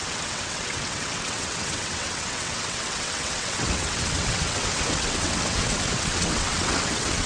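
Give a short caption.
Steady rain.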